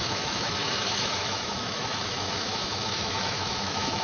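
Electric arc welding: the arc makes a steady, dense crackling hiss.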